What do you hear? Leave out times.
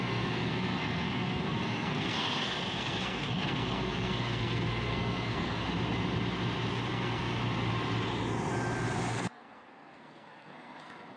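Large diesel engines of a mining haul truck and wheel loader working through floodwater, running loud and steady.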